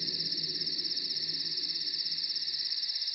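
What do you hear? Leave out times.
Crickets chirping in a steady, unbroken high trill.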